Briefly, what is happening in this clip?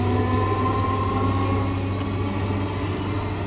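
ICF-built electric multiple unit local train running.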